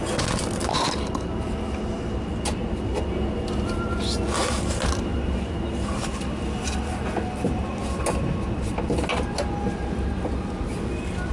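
Scattered metallic clicks and clinks of socket extensions being fitted together by hand, with a few sharper knocks near the start, over a steady low hum.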